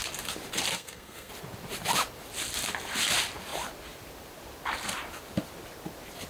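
Footsteps in dry fallen leaves and the rustle of a dark bag being picked up and handled, as a series of short scuffs, the loudest about three seconds in.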